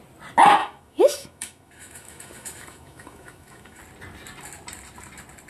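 A poodle eating dry kibble from a plastic slow-feeder bowl: faint, irregular crunching and small clicks of kibble against the bowl. A short loud voice sounds near the start, followed by a brief rising call.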